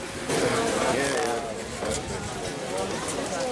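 Several people talking at once: overlapping voices of a crowd.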